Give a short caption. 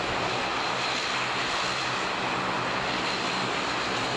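Bombardier DHC8-Q400's Pratt & Whitney Canada PW150A turboprop engines idling steadily on the ground: an even engine and propeller rush with a steady high whine over a low hum.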